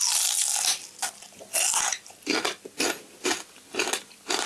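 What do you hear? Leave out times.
A person eating spicy instant-noodle salad with pork sausage: chewing with irregular wet smacks and clicks of the mouth.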